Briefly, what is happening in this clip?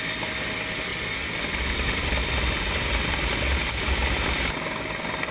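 Rescue helicopter's rotor and engine noise heard close up from the open cabin door, with gusts of wind rumbling on the microphone.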